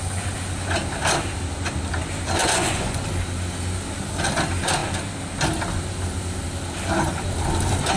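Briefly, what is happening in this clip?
Komatsu 210 hydraulic excavator's diesel engine running steadily while it digs through broken rock.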